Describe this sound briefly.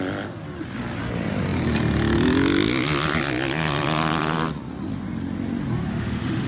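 Motocross dirt bike engines revving hard and easing off, their pitch rising and falling again and again.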